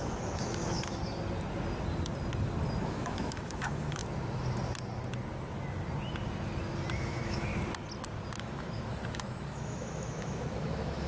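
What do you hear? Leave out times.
Steady low outdoor rumble of the kind distant traffic makes.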